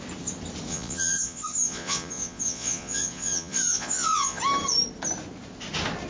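Eight-week-old puppies whining and yelping: many short, high-pitched squeals, several falling in pitch, most of them packed into the middle of the stretch.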